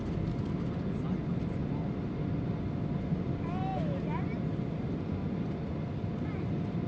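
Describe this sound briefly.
Jet airliner cabin noise during the climb just after takeoff: steady engine and airflow noise, heaviest in the low range, with a few steady hum tones running over it.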